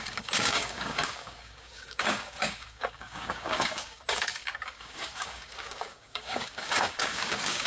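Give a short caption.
Dry sticks and branches snapping as firewood is gathered: a long series of irregular sharp cracks, with rustling of brush and dry leaves between them.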